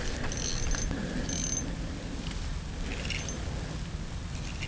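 Small ice-fishing spinning reel being cranked as a hooked lake trout is reeled in: a soft whirring with a few short high ticks, over a low steady rumble.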